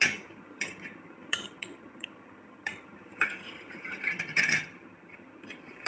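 Metal spoon clinking and scraping against a stainless steel mini idli plate as steamed mini idlis are prised out of the moulds: short, sharp clicks every half second to a second, with a quick run of scrapes about four and a half seconds in.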